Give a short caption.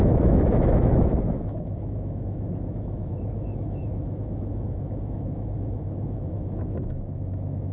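Evinrude 200 outboard-powered boat running at speed, a loud rush of engine, wind and water.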